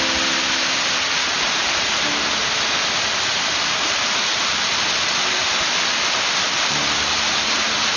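Small waterfall pouring over a rock ledge and splashing onto the rocks below: a steady rushing hiss.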